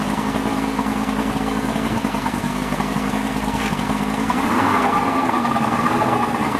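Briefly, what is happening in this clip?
A 175 HP Evinrude V6 two-stroke outboard running steadily on a flushing hose.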